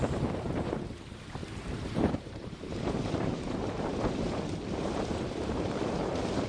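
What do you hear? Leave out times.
Wind buffeting the microphone over water rushing past a sailboat's hull.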